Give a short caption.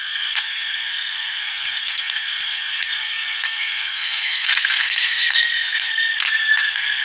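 Scattered clicks, knocks and squeaks of pine boards being handled and glued edge to edge into a tabletop.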